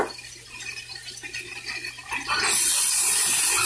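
Water being added to hot curry masala in a non-stick pan, hissing for about a second and a half. A light tap of the wooden spatula comes just before.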